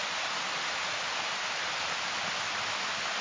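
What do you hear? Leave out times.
Small mountain waterfall rushing down a rock face.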